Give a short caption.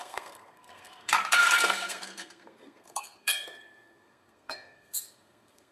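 Irregular clinks, knocks and rustles of tea ware being handled: a metal tea tin's lid pulled off and set down, its foil inner seal rustling, and a porcelain infuser and glass lid knocking against a glass cup.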